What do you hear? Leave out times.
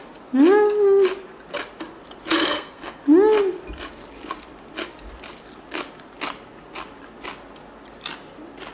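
Close-miked eating: chewing of bean-sprout rice and crunching of stuffed cucumber kimchi, with many small mouth clicks and crunches.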